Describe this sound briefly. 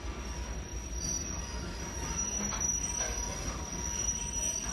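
Train running slowly through a tunnel, heard from on board: a steady low rumble with a thin, steady high-pitched squeal of the wheels on the rails and scattered faint clicks.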